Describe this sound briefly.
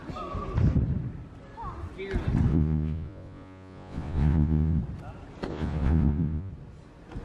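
Trampoline bed being bounced on by a jumping acrobat.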